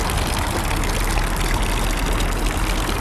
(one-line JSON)
{"title": "Pl. des Thermes, Aix-les-Bains, France - Fontaine", "date": "2019-11-16 16:50:00", "description": "Autour de la fontaine d'eau potable près de l'Astoria, bruits de la circulation urbaine.", "latitude": "45.69", "longitude": "5.92", "altitude": "274", "timezone": "Europe/Paris"}